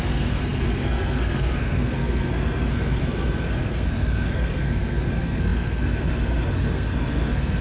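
Steady low rumble inside a Freightliner semi truck's cab, its diesel engine idling; it cuts off suddenly near the end.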